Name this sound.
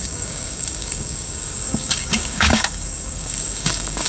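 fish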